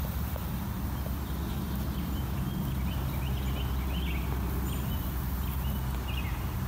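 Outdoor ambience: a steady low rumble with faint small-bird chirps scattered through the middle of the stretch.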